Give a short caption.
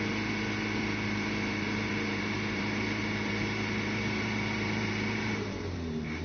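Mitsubishi light-duty diesel dump truck's engine revved hard and held at high revs, straining under a heavy load to pull through deep mud.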